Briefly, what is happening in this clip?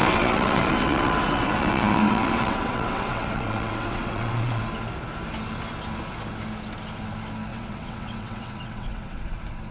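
Fendt 724 tractor's six-cylinder diesel engine running steadily under load as it pulls a potato planter past.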